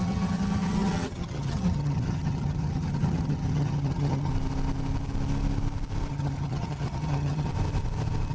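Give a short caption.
Subaru 2.5-litre SOHC flat-four in a VW Vanagon accelerating hard from a standstill, heard from inside the cab. Its pitch climbs through each gear and drops at each upshift.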